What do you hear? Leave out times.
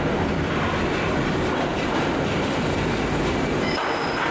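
R68 subway train rolling into a station with a dense rumble.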